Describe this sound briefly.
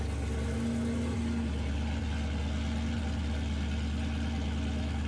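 2010–2015 Chevrolet Camaro SS's 6.2-litre V8 idling with a steady low rumble.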